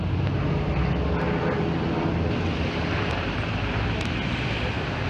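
A steady engine drone with street noise, the hum of motor vehicles or an aircraft engine running continuously without a break.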